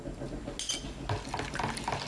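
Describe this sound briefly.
A large metal spoon stirring a liquid mixture of gelatine and shower gel in a plastic bowl.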